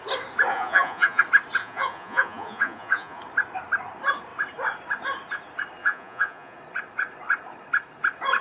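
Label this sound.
blackbird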